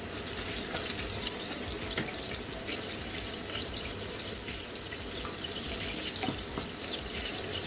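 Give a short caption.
Steady sizzling and bubbling of food cooking in steel pans on a hob, as fish and prawns are stirred in one pan with a wooden spoon; a few sharp clinks of utensils on the pans.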